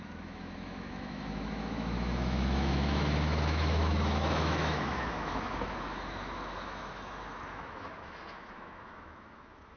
Colchester, Colchester, Essex, UK - Crickets in the Bushes
Sounds of crickets, cars, this was made on route to a site of interest I wanted to record.